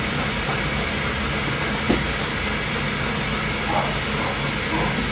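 Curved grooming shears giving a few faint snips as the hair on a dog's back foot is trimmed, over a steady low room hum.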